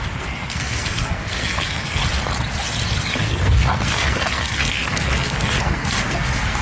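Water pouring from a plastic jerry can into a dug planting hole in dry soil, with a thump about three and a half seconds in.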